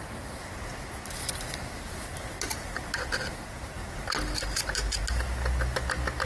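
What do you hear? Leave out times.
A few scattered sharp clicks.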